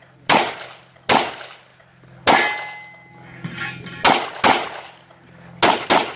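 Pistol shots at an action pistol stage, about ten in all. First come single shots about a second apart, then a pair, then a fast string of five near the end. One early shot is followed by a brief metallic ring, as of a steel target being hit.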